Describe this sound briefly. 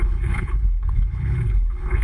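Can-Am Renegade ATV engine running steadily as it rides along a gravel trail, with gravel and wind noise.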